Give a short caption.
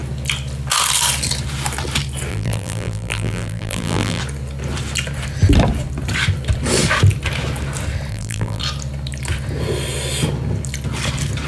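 Close-up eating sounds of a person eating vegetable khichri by hand.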